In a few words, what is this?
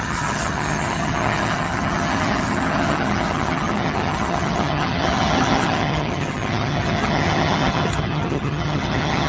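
truck engine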